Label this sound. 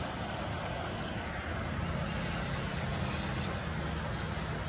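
traffic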